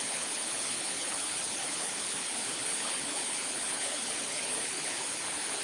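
Waterfall pouring down a rock face onto rocks below: a loud, steady rush of falling water.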